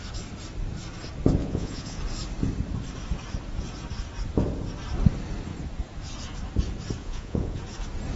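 Marker pen writing on a whiteboard: faint squeaks and scratches of the pen strokes, with a few soft knocks.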